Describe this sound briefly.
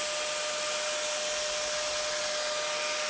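Parlux 3500 hair dryer running steadily: a constant rush of blown air with a steady motor whine.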